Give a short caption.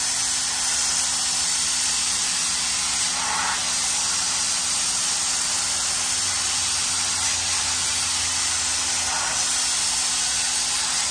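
Pressure washer spray hissing steadily as the jet is worked over car floor mats.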